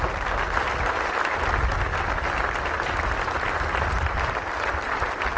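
A crowd applauding steadily, with a low rumble underneath.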